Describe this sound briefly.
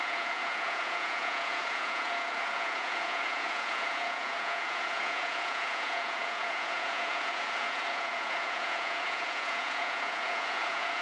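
Circular loom for woven plastic bags running at speed, its shuttles circling the ring: an even, loud mechanical clatter with a constant high whine.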